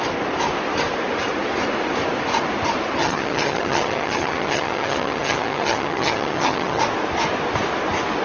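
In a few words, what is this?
hair scraping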